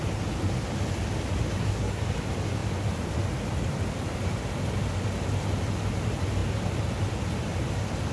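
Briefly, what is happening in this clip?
Steady rushing of a small Himalayan river's flowing water.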